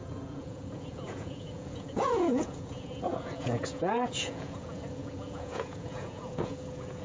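Two short vocal sounds with falling pitch, about one and a half seconds in and again about three and a half seconds in, over a steady faint hum. A few light clicks are scattered between them.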